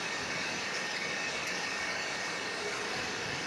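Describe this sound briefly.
Proton 50 kg mass mixer running, its drive motor turning the paddles through powder in the stainless-steel trough: a steady mechanical noise with several high whining tones.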